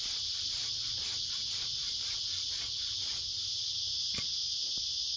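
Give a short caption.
Steady high-pitched insect chorus throughout.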